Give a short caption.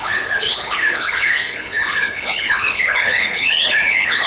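Many caged songbirds singing at once in a contest, oriental magpie-robins among them: a dense, loud tangle of overlapping rising and falling whistles, trills and rapid chattering rattles with no pause.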